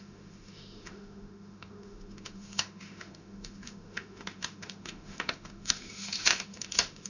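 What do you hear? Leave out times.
Irregular small clicks, taps and crackles of heat-resistant tape and sublimation paper being peeled off a pressed metal bookmark and the blank being handled, over a steady low hum.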